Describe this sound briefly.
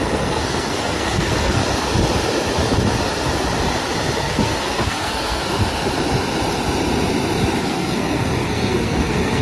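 Atlantic surf washing onto the beach as a steady wash of noise.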